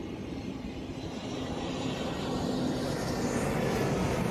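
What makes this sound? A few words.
jet airliner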